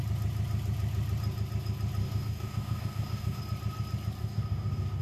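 Subaru turbocharged EJ20 flat-four engine idling steadily with an even, rapid pulse. A new air-fuel sensor has just cured its rich-running P0172 code, and the fuel correction sits at about 5%.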